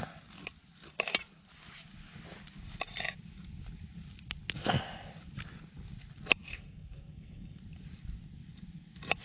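Broccoli being cut with a knife over a metal camp pot: irregular sharp clicks and taps of the blade against the pot, with short crunching and rustling sounds in between.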